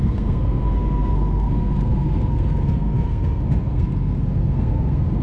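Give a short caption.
Airbus A321 cabin noise during the landing roll: a heavy low rumble of the wheels and airframe under a jet engine whine that slowly falls in pitch as the engines spool down.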